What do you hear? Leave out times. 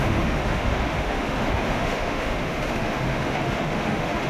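Heavy rain falling steadily, a dense even hiss of drops on the roof and ground.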